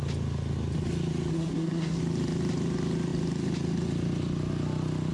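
Benelli Motobi 200 Evo motorcycle engine running at a steady speed under way, its pitch holding almost level.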